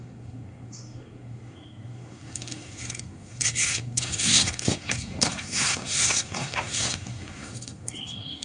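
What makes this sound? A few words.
stick scraping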